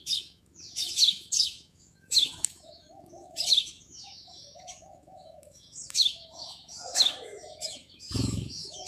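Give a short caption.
House sparrows chirping, a steady stream of short, sharp chirps repeated over and over.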